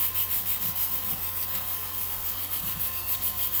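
Fine-grade nail file rubbing over a pencil's graphite lead in quick, even scratchy strokes, several a second, filing the lead to a tapered point.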